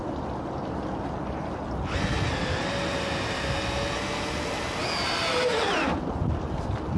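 Cordless drill-driver driving a long screw into a timber pergola brace. The motor whines steadily for about four seconds, gets louder, then slows and drops in pitch under load before stopping. Water trickles steadily underneath, with a few light knocks near the end.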